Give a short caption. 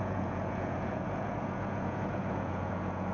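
An old Fiat 480 tractor's diesel engine runs steadily under load, turning a wheat thresher through a PTO shaft. A steady whine from the running thresher sits over the engine.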